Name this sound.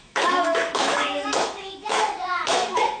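clapping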